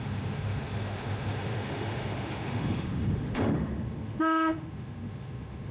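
The hood of a 1955 Chevrolet Bel Air is shut with a single thud. Shortly after, the car's horn gives one short toot.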